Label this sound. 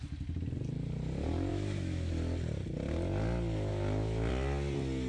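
dirt bike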